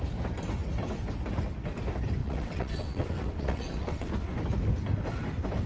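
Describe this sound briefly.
Freight train of steel gondola cars rolling past: a steady rumble of wheels on rail with clickety-clack over the rail joints, and brief high-pitched wheel squeals a few times.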